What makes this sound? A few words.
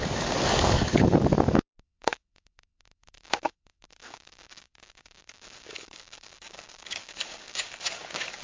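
wind noise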